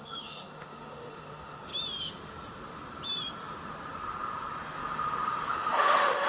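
Motorised LEGO passenger train running on plastic track, its motor whine and wheel noise growing louder as it approaches, loudest near the end. Earlier, three short high chirps sound about a second and a half apart.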